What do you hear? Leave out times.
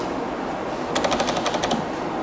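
Computer keyboard typing in short runs of keystrokes.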